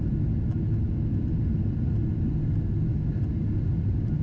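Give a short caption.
Steady low rumble of engine and airflow noise inside the cabin of a Boeing 777-300ER airliner, holding even throughout.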